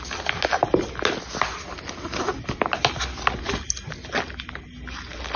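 Crumbly dried cornstarch and gym chalk being crushed and pressed by hand: a run of sharp crunches and crackles, loudest about a second in and thinning out over the last couple of seconds.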